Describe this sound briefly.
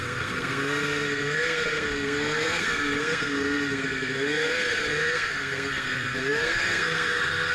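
Snowmobile engine running under the rider, its pitch rising and falling again and again as the throttle is worked.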